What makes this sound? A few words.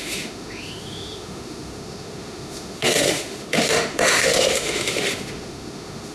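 spoon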